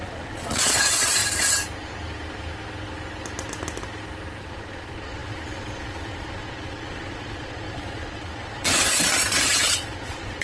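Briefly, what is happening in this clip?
Hard plastic toy kitchen pieces clattering as they are handled and set down on a table.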